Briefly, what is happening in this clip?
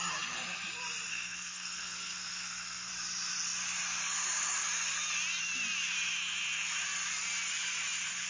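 Dental suction hissing steadily as it draws blood and saliva from the mouth at fresh tooth-extraction sites, over a steady low hum.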